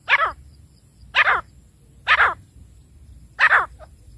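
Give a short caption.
Grey francolin (teetar) calling.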